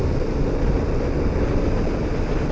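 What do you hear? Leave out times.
Motorcycle engine running at a steady pace under way, with heavy wind and road rush over it.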